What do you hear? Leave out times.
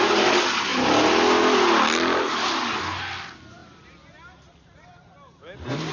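Dodge Charger doing donuts: its engine is revving hard, the pitch climbing and falling again and again, over the hiss of spinning tyres.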